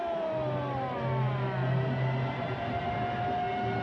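Arena goal horn sounding to mark a goal, one long, loud, sustained tone whose pitch sags about a second in and climbs back, over a cheering crowd.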